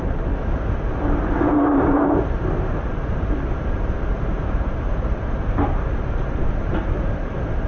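Beko front-loading washing machine with its drum at rest between stages: a short hum with a rushing sound about a second in, lasting just over a second, then a few sharp clicks about six and seven seconds in, over a steady low rumble.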